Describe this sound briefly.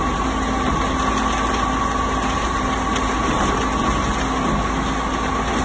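A self-loading concrete mixer truck's engine running steadily under load as its loader bucket is lifted and tipped up over the drum.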